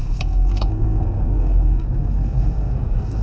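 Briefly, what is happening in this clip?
Cabin sound of a 2024 Volkswagen Tiguan 1.5 eTSI driving slowly.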